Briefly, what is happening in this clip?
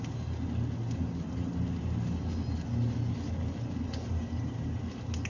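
Steady low hum of a glass-top cooktop heating a frying pan, with a few light clicks and three short, faint high tones.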